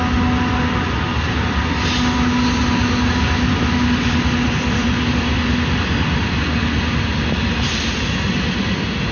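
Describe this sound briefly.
Freight train of tank cars rolling past with a steady rumble of wheels on rail.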